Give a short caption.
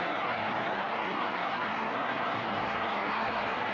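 Steady, unbroken roar of city street traffic.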